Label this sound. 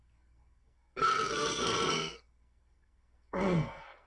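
burp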